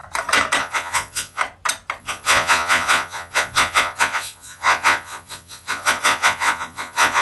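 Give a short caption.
Small metal teaspoon stirring and scraping a gritty mix of ground coffee and sugar with a little oil in a glass dish: rapid runs of light clicks and scrapes against the glass, in bursts with short pauses.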